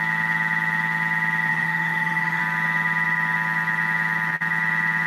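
Thermomix motor running steadily at whipping speed, turning its whisk through a honey-and-gelatin mixture as it beats into marshmallow fluff. It makes a constant low hum with a higher whine over it, broken by a split-second dip about four and a half seconds in.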